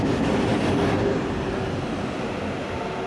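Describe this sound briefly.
SNCF TER 2N NG double-deck electric multiple unit passing close by.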